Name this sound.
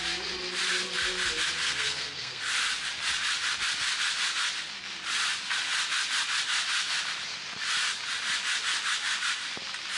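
flour sieve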